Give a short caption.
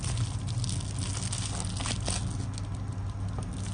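Plastic bubble-wrap packaging crinkling and tearing as it is cut open with a serrated folding knife and pulled apart, with scattered sharp clicks, over a steady low hum.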